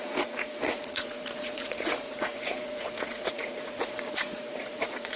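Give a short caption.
A man chewing and crunching food close to the microphone, with many short wet mouth clicks.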